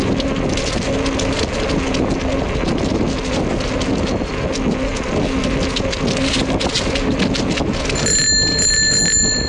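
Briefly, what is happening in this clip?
Steady wind rush on the microphone and a low hum while riding a bicycle.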